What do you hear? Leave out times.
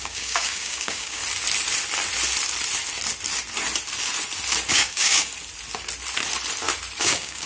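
Gift wrapping paper rustling, crinkling and tearing as two children unwrap presents by hand.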